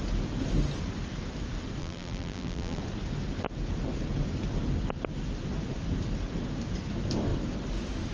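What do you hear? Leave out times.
Thunderstorm: rain falling steadily with rolling thunder.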